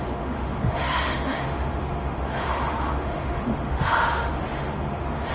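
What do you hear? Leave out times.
Women breathing hard from exercise exertion.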